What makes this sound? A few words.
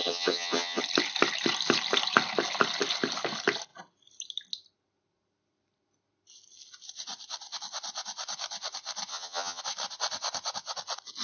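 brush scrubbing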